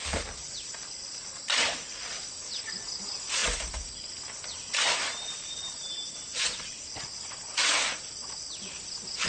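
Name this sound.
knocks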